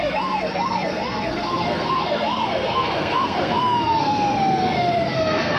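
Emergency vehicle siren yelping, its pitch sweeping up and down about twice a second, then changing to one long tone that slowly falls in pitch.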